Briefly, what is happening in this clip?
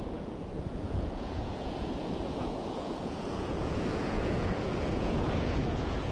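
Sea surf breaking and washing up a sandy beach, a steady rushing noise, with wind buffeting the microphone.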